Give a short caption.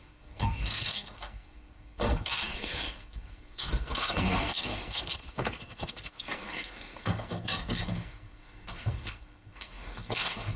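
Hand tools working the rusty fasteners of a radiator fan shroud: a screwdriver scraping and turning, with small metal parts clinking and tapping on the bench.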